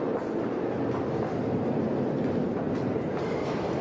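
New York City subway train running through the station, a steady loud rumble with faint clicks in it.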